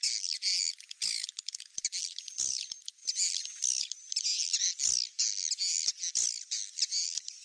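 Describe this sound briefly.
Swiftlets calling: many birds twittering in a dense, unbroken chorus of high chirps.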